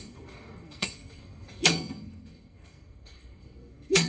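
Sharp metal clinks and knocks of steel parts and tools being handled at a truck wheel hub: four strikes, the loudest about two seconds in and near the end, each with a brief ring.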